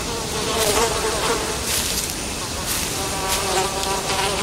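Flies buzzing faintly in a wavering drone, with a few soft ticks now and then.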